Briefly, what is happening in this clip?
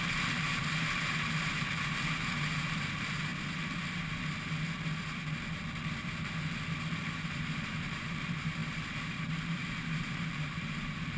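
Car driving at a steady speed, picked up by a camera mounted on its outside body: a steady engine drone mixed with wind and road noise.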